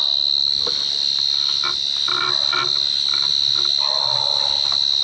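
A chorus of crickets at night: a steady, high-pitched trill that does not let up. A few short, lower sounds break in around the middle and again near the end.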